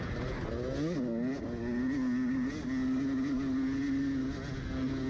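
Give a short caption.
Dirt bike engine running under load at speed on a dirt track.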